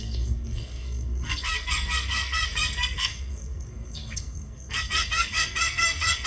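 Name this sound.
parakeet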